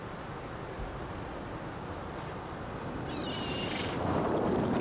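Sea surf: a steady rushing wash of water that swells into a much louder wave about four seconds in.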